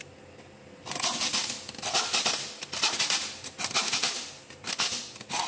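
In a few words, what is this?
impact wrench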